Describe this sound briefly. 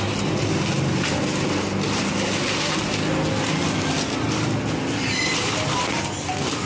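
Bubble wrap and clear plastic film being pulled apart and unwrapped by hand, giving an irregular rustling and crinkling.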